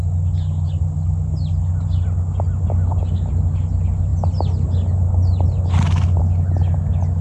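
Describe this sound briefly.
A saddled horse walking on a dirt track, its hoofbeats coming as scattered light clicks over a steady low rumble.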